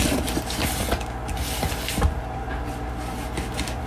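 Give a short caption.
A knife blade slitting packing tape along the seams of a cardboard box: irregular short scratchy cuts and scrapes, with a few sharper ticks.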